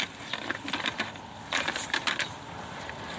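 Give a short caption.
Scattered light clicks and taps with soft rustling as a wet cast net is shaken out and picked over a plastic crate of live fish, its weighted edge and the fish knocking against the crate.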